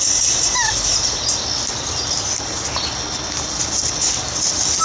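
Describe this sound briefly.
Six-week-old Irish Terrier puppies whimpering, with short high squeaks and yips scattered through.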